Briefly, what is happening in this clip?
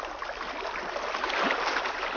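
Small waves lapping and splashing against the rocky lake shore.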